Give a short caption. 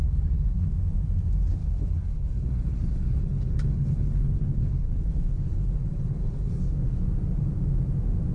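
Honda Clarity accelerating hard from a standstill on electric power alone in Sport mode, heard from the cabin.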